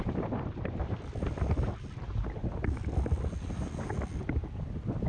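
Wind buffeting the microphone aboard a moving boat at sea, a steady rumble with the rush of water alongside. A faint high whine sounds twice, briefly about a second in and then for about a second and a half past the middle.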